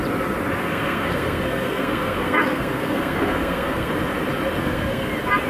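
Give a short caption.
Short car-horn toots.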